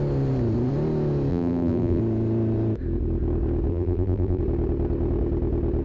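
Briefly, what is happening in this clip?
Kawasaki Z1000's inline-four engine running while the bike is ridden, heard from the rider's helmet.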